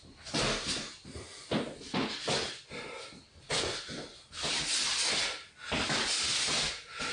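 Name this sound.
breathing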